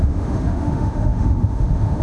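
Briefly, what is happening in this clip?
Mitsubishi F-2 fighter jets taxiing, with UH-60J helicopter rotors turning, heard as a steady low rumble heavily buffeted by strong wind on the microphone.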